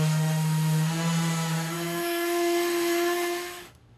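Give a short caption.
Electric power sander with 80-grit paper running on a hardwood cutting board, flattening the uneven glue-up edge.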